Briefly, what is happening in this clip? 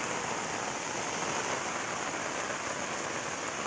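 Heavy monsoon rain falling steadily: a dense, even hiss of rain on the surfaces around.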